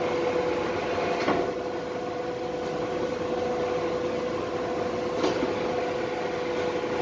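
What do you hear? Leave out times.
Concrete batching plant machinery running, with its skip bucket tipped over the mixer: a steady mechanical hum carrying a constant drone, over an even rushing noise. A few light knocks come through.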